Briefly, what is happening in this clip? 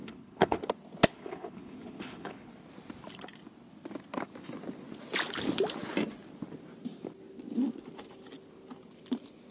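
Handling noise as a small pike is landed into an inflatable PVC boat on a spinning rod: scattered sharp clicks and knocks of rod and tackle against the boat.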